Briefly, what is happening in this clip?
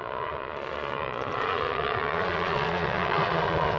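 Bombardier Global 6000 business jet's twin Rolls-Royce BR710 turbofans during landing: a steady jet whine and rushing engine noise as it touches down and rolls out on the runway.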